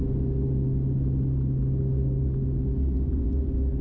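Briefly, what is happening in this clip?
Twin PT6A turboprop engines and propellers of a King Air A100, heard from inside the cockpit as a loud, steady drone.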